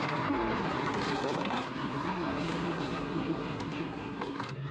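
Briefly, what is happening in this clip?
Wind and road noise while riding an Inmotion RS electric scooter in traffic.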